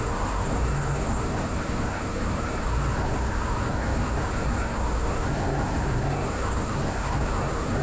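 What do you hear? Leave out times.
Insects trilling high and fast over a steady rushing background noise.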